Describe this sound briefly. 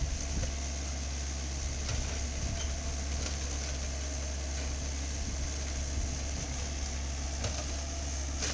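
Mini excavator's diesel engine running steadily as the bucket digs at a tree's roots, with a few short knocks through it.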